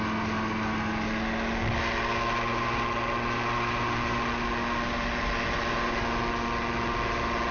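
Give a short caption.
Gyrocopter engine and pusher propeller running at high power on the takeoff roll, a steady droning note that jumps to a different pitch a few times, with wind rushing over the open cockpit's camera microphone.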